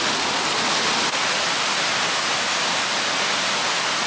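Water rushing and splashing at a working watermill, a loud steady rush.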